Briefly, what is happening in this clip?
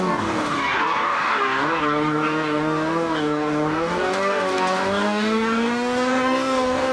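Nissan 180SX drift car sliding sideways at high revs, its tyres screeching. The engine note falls and climbs several times as the throttle is worked through the slide.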